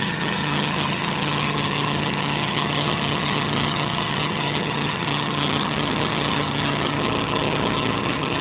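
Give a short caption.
186FA single-cylinder air-cooled diesel engine running steadily at a constant speed.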